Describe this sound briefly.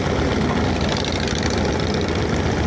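Motorcycle running steadily while riding, its engine note under a continuous rush of road noise, with a few brief swells.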